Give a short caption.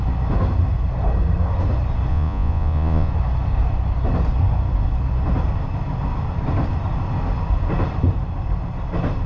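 Single-car KiHa 40 diesel railcar running along single track, heard from inside the car: a steady heavy diesel rumble.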